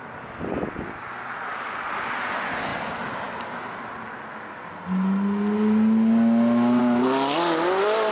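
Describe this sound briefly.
Sports-car engines accelerating through the gears, their pitch climbing in steps, with traffic passing.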